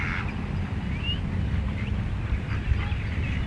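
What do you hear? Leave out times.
Wild ducks quacking faintly on a pond.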